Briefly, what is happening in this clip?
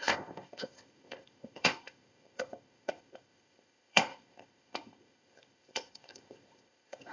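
Scattered clicks, taps and scrapes of fingers prying at the parts inside a 1970s Kenmore sewing machine, working a piece loose.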